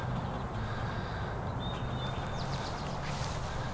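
Outdoor ambience with a steady low rumble, and faint short bird calls about two seconds in and again a little past three seconds.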